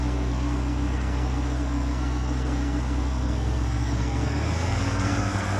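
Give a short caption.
Rotax 912 iS flat-four engine and propeller of an Airwolf paratrike running steadily on the ground.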